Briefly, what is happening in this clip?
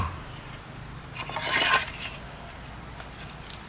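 Split bamboo stakes being driven into the earth with blows from a hatchet head.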